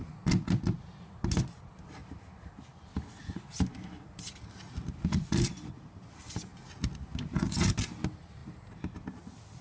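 Staywell plastic cat flap clicking and knocking in its frame in irregular clusters as a tortoise's shell pushes against it from outside. The loudest clicks come about half a second in and about five and a half seconds in.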